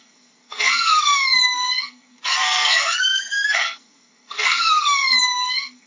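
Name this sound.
orca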